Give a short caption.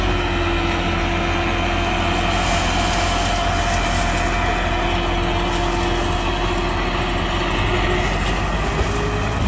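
Heavy dump truck engine running.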